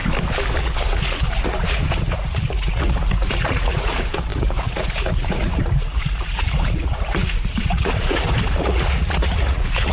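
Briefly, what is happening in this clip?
Wind buffeting the microphone in a steady low rumble, over a hiss with many scattered clicks and crackles.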